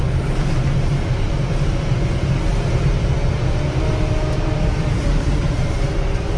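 John Deere 324K compact wheel loader's diesel engine running steadily as the loader drives, heard from inside the cab: a constant low rumble with a faint droning whine over it.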